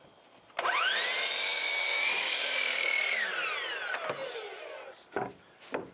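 Hitachi compound miter saw: the motor starts about half a second in with a rising whine, the blade cuts the angled end off a lumber board, and the motor winds down with a falling whine. A few short knocks near the end.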